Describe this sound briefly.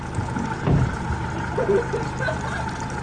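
Yamaha 115 outboard motor idling steadily.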